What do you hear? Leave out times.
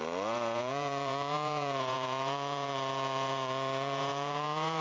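Ported Stihl 026 two-stroke chainsaw with a 28-inch bar cutting into an oak log.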